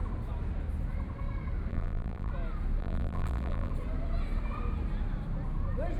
ZhuChang Park, Taipei City - in the Park
Chat between elderly, Traffic Sound, Kids game noise, Birds sound
Please turn up the volume
Binaural recordings, Zoom H4n+ Soundman OKM II